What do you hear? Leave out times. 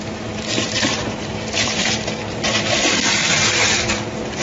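Plastic bubble wrap being peeled off the bottom of a block of soap. It comes in several short, faint crinkling rustles.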